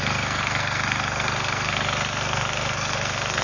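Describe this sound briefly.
Kisan Kraft 406D power weeder's engine running steadily with a rattling knock as its rotary tines work through the soil.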